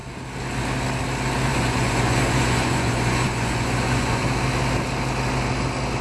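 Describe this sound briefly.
A small engine running steadily at a constant speed.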